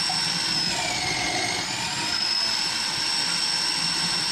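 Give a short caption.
Kenwood food processor motor running at speed with a high whine as it grates Japanese quince fruit through its grating disc.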